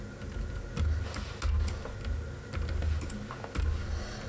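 Typing on a computer keyboard: irregular keystrokes in short runs, entering a line of code.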